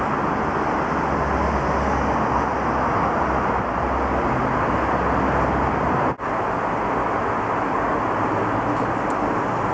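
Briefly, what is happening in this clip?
Light-rail tram running, a steady rumble of wheels on rail and drive noise heard from inside the passenger car, with a few brief breaks.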